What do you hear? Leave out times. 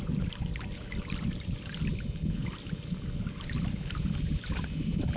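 River water lapping, with wind buffeting the microphone: an irregular low rumble, with a faint steady hum underneath.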